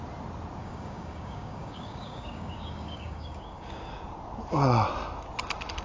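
Steady lakeside background with faint bird chirps, then a man's short exclamation falling in pitch near the end, followed by a few sharp clicks.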